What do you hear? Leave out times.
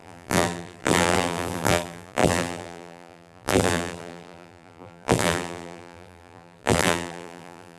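A 30-shot multi-colour aerial shot cake firing.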